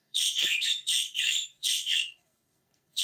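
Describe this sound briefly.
Budgerigars calling very loudly in harsh, rapid squawking bursts.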